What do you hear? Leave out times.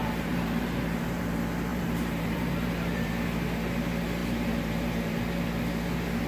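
Steady low machine hum from a running motor, unchanging throughout, with a constant low drone and a fainter higher tone above it.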